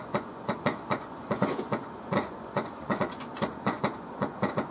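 Light, irregular clicks, roughly three to five a second.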